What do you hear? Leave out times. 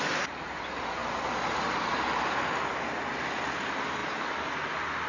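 Heavy-haulage convoy with its escort vehicles on the road: steady engine and road noise.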